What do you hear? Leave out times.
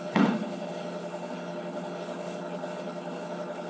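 Steady electric hum from a space heater.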